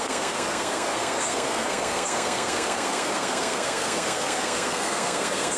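Long-tailed tit giving three brief, very high, thin calls over a steady outdoor hiss.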